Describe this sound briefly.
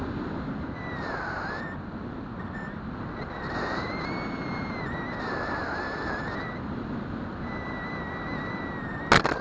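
Bixler foam model plane's electric motor whining, its pitch wavering and dipping several times as the throttle changes, over steady wind rush on the onboard camera's microphone.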